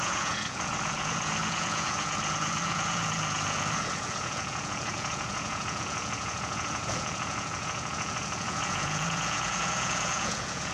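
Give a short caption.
Nissan Patrol K160's SD33 turbo-diesel straight-six pulling at low revs while crawling over loose rock, with the revs rising in several short surges.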